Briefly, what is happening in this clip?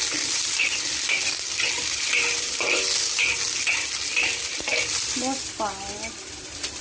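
Chopped string beans frying in hot oil in a wok.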